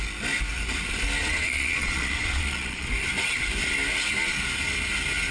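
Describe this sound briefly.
Dirt bike engine revving up and down as the bike is ridden hard along a rough trail, with heavy wind buffeting on the microphone. A few sharp knocks are heard.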